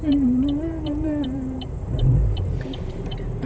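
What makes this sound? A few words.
car indicator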